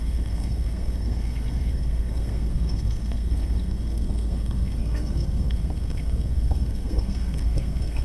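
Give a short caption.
Baitcasting reel in use while casting and retrieving a lure: faint small ticks of the reel being cranked.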